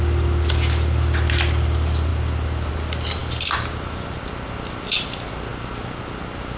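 Charcoal pencil being sharpened in a small handheld sharpener: four short, scratchy scraping sounds, the loudest about three seconds in.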